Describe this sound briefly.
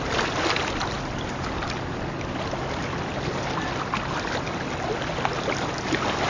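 Passing container ship: a low, steady engine hum under the rush of water and wind.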